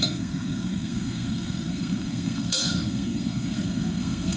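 Metal measuring spoons on a ring clinking, once just after the start and again near three seconds in, over a steady low hum.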